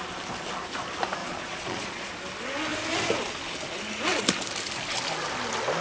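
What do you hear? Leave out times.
Brushless electric motor (Feigao 380S, 4500 kV, on 3S 11.1 V) of an Aquacraft Mini Rio RC boat whining as it is throttled up.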